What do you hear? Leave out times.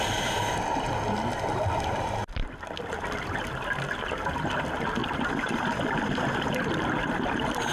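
Scuba diver's regulator breathing, heard through an underwater camera housing.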